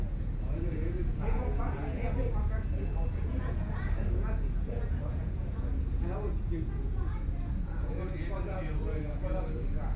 Traffic Sound, A group of elderly people chatting, Cicadas sound, Hot weathe
Sony PCM D50+ Soundman OKM II